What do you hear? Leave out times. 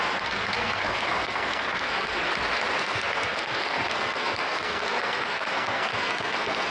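Concert audience applauding: dense, steady clapping from many hands.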